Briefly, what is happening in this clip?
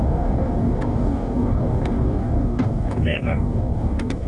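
Patrol vehicle driving: a steady low road and engine rumble heard inside the cabin, easing off gradually as the vehicle slows.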